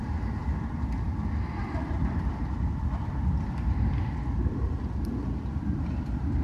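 A steady low rumble, with the soft, muffled hoofbeats of a horse cantering on an arena's sand surface.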